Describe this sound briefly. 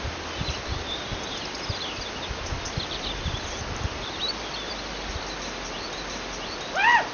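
Open-field ambience.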